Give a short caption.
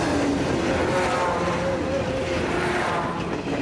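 A train passing close by.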